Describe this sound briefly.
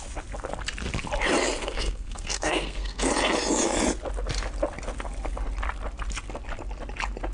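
Close-miked eating sounds of a person chewing roast chicken.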